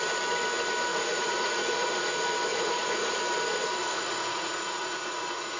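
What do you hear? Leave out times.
9x20 metal lathe's treadmill-motor spindle running fast with a steady high-pitched whine while the CNC-fed carriage takes a light turning pass on a hardened bolt.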